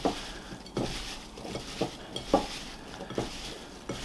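Diced apple pieces coated in egg yolk, sugar and cinnamon being tossed and squished by hand in a bowl: a wet rustle with irregular soft knocks of the chunks against the bowl.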